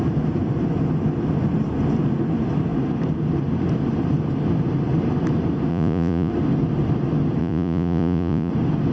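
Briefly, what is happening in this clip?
Steady in-flight cabin noise of an airliner: a constant low rush of engine and airflow sound heard from inside the cabin.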